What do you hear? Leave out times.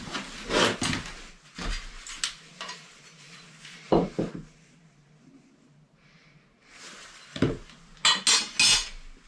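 Irregular metallic clanks, knocks and scrapes as a Cubic mini wood stove and hand tools are handled on a stone hearth slab.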